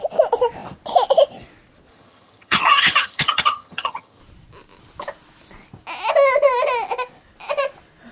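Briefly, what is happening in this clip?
Babies crying in short separate bursts.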